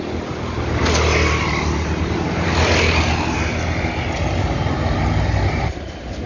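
Road traffic: a motor vehicle passing close by on the adjacent road, its engine hum and tyre noise swelling to a peak about two and a half seconds in and dropping off abruptly about five and a half seconds in.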